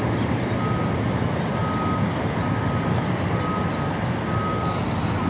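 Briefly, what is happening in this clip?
A vehicle's reversing alarm beeping at an even rate, one steady pitch, over the low rumble of its engine.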